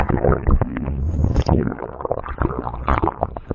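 Underwater camera sound of a freediver swimming upward: muffled water gurgling and bubbling from arm strokes, with irregular knocks and a low rumble against the camera housing.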